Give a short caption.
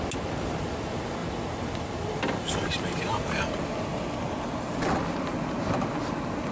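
Road noise heard inside a moving car's cabin on a snow-covered road.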